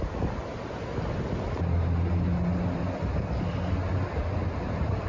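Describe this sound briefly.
River water rushing over a low-head dam's weir.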